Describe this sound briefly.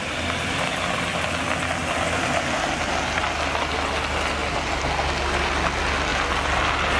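Ram heavy-duty pickup truck pulling a tandem-axle travel trailer slowly past over a wet gravel driveway.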